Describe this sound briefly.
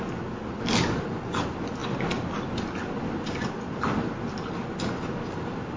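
A person chewing banh xeo and lettuce, close to the microphone, with a few soft, scattered crunches.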